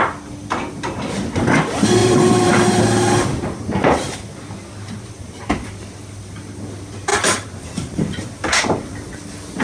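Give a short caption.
Woodworking bench sounds.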